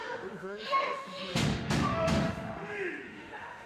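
Voices in the crowd around a wrestling ring, with a short loud stretch of several thuds and slams on the ring canvas about halfway through, during a pinfall count and the kick-out that breaks it.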